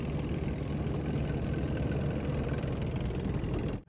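Main battle tank on the move: its engine runs loud and steady under the noise of its tracks, then cuts off suddenly about four seconds in.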